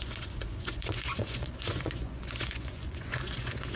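Origami paper softly rustling and crinkling in small scattered clicks as it is folded and creased by hand.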